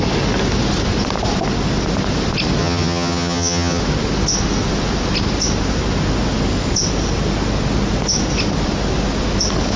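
A bird repeating a short high chirp about once a second over a steady background hiss, with a few clicks in the first two seconds.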